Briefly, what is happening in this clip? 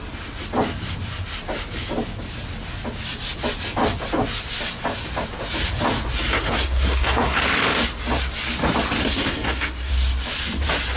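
A hand rubbing and wiping across a painted board, with irregular scuffs and scattered light taps.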